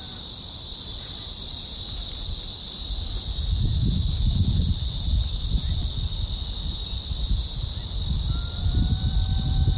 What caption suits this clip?
Soundscapes > Urban
Cicadas and gooses
Recorded in a park in Suzhou, China yesterday. You can hear the cicadas on the trees and the gooses by the pond.
birds, insects, nature, summer